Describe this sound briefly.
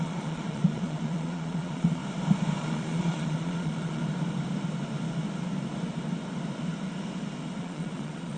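Ocean surf breaking over a rocky shore, a steady wash of waves.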